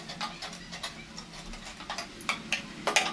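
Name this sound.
sewing machine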